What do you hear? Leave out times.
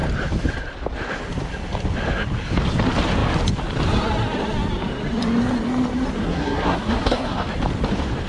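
Wind rushing over the camera microphone as a full-suspension mountain bike descends rough rocky trail, tyres rolling and crunching over rock and gravel, with frequent sharp knocks and rattles from the bike as it hits rocks.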